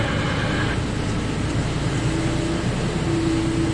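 Mercedes-Benz Actros MP5 truck's diesel engine running at low speed while manoeuvring, a steady low rumble. There is a short hiss in the first second, and two brief low hums follow a few seconds in.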